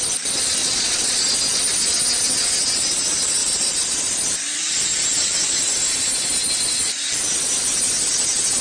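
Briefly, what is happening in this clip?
DeWalt angle grinder with a fresh 3M Silver grinding wheel grinding thick, hard mill scale off a steel slab.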